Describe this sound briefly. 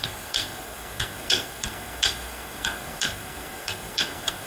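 Close-miked ASMR handling sounds.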